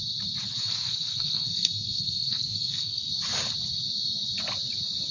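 Steady, high-pitched chorus of insects, one continuous shrill drone, with a few faint clicks over it.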